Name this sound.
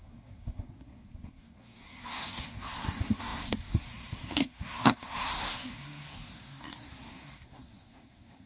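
dirt bike engine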